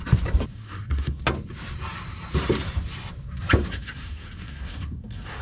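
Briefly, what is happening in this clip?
Close-up handling noise of an LED strip light being pressed and worked into place under a pickup bed rail.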